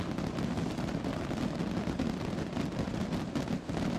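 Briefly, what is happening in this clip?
A massed barrage of exploding firework rockets (voladores), so dense that the countless bangs merge into one steady, unbroken din.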